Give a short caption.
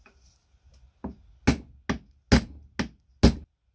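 Hammer blows on a steel pin punch driving a pin out of a cast lug on a clay-pigeon trap.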